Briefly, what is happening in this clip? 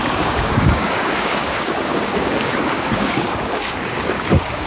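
Ocean surf washing up the beach in shallow sheets over the sand, a steady rush of water mixed with wind buffeting the microphone.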